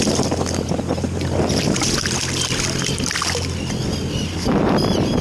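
Small boat's outboard motor idling with a steady low hum, with water splashing at the surface near the start as a fish thrashes beside the boat. About four and a half seconds in, the hum drops out and wind noise on the microphone takes over.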